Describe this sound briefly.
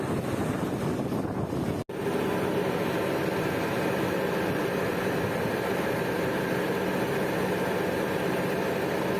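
Riverboat engine running steadily underway, with a constant pitched drone over the noise of the boat moving through the water.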